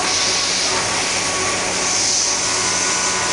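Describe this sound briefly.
CNC machining center face-milling a metal block: a steady whine from the spindle and cutter.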